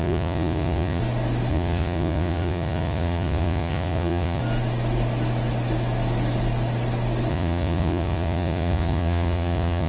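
Steady hum and fan noise from a running Commodore PC 10-II, an IBM XT–class computer, with nothing else changing: the machine has hung at boot after loading the PCturbo 286e driver.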